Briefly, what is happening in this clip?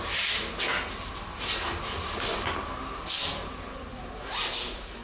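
Cloth and bedding rustling as it is handled and pushed aside, in a string of short swishes.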